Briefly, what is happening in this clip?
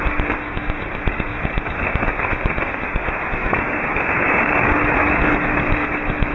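Shortwave radio static from a receiver tuned to 6887 kHz upper sideband: a steady hiss thick with crackles and pops. A faint steady low tone, the station's carrier, fades in and out.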